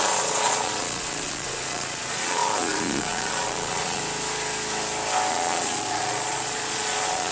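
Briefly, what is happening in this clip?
Bearcat SC-3206 chipper shredder with an 18 hp Duramax gas engine, running steadily while branches are fed in and chipped.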